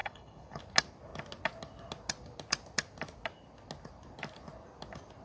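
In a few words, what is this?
clicking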